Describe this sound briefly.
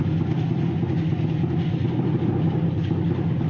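Fast, unbroken drumming for an Aztec-style dance, kept up as a steady roll with a rattling hiss over it.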